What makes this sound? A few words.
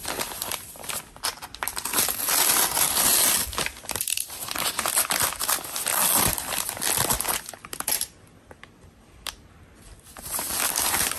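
paper mailer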